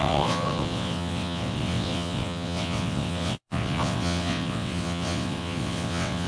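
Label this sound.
chicken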